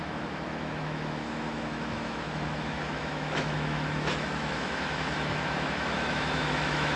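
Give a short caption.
A train approaching and passing.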